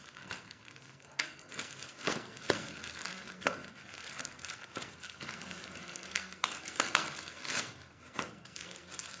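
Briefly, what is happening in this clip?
Plastic courier mailer bag crinkling and rustling as it is torn open by hand, in irregular crackles.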